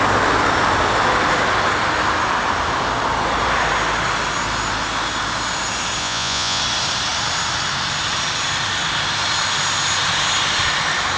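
Boeing B-17 Flying Fortress's four Wright Cyclone radial engines at takeoff power as it climbs away, loudest just after the start, then a steady drone.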